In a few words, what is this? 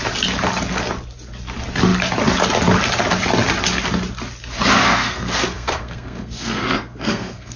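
sponge squeezing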